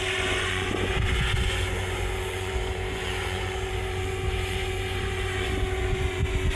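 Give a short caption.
Beam E5 electric RC helicopter flying overhead: the motor and rotor whine sweeps up and down in pitch as it manoeuvres, with a few low rumbles.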